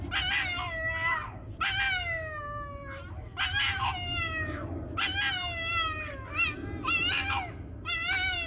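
Two Boston terriers howling together in a run of about eight drawn-out howls, each under a second or so, many sliding down in pitch at the end.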